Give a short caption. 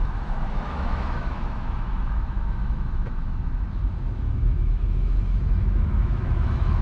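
Car driving along a street: a steady low rumble of road and tyre noise.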